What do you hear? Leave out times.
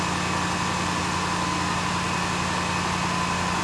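A Range Rover SUV's engine idling with a steady hum.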